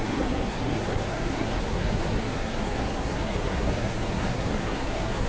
Uieum Dam after heavy rains
After several weeks of heavy rains. Uieum Dam perspectives (in order) downstream safety railing, downstream aspect, lamp post, upstream aspect, downstream aspect, upstream aspect.
강원도, 대한민국, August 2020